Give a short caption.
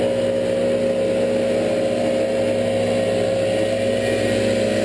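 Gas-powered backpack leaf blowers running steadily at high throttle, a loud engine drone with the rush of blown air.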